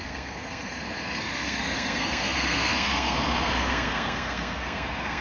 Soundscapes > Urban
auto5 copy
car, traffic, vehicle